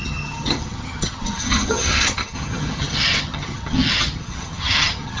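Hand-operated floor air pump being worked to inflate a vinyl inflatable pool, each stroke a short hiss of air, about one stroke every 0.8 s through the second half, with light clinks and clicks of the pump before that.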